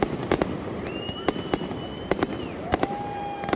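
Fireworks display: sharp bangs of bursting shells about twice a second over a constant crackle. Two long steady whistles sound partway through, a high one followed by a lower one near the end.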